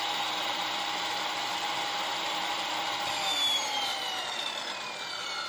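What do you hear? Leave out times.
Large 355 mm abrasive metal cut-off saw switched on.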